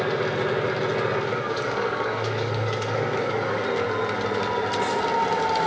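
DCC sound decoder in a Dapol OO gauge Class 59 model locomotive playing the sound of the real locomotive's EMD two-stroke diesel engine under power, through the model's small speaker. A whine slowly falls in pitch over a steady engine hum, and the sound grows slightly louder near the end as the model approaches.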